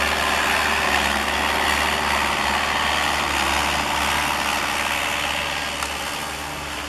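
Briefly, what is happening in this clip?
Bobcat S130 skid-steer loader's diesel engine running loud and steady while it works.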